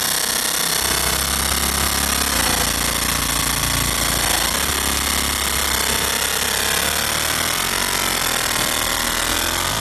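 Galvo laser marker engraving a hatch fill into an aluminum plate: a steady, harsh buzz from the beam ablating the metal, with whining tones that rise and fall as the beam traces the pattern.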